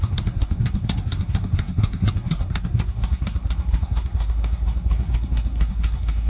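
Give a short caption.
1978 Chevrolet Monte Carlo's rebuilt carbureted engine idling steadily with a dense, even exhaust beat. The owner says the engine needs timing and carburetor work, as it kept backfiring and would not accelerate.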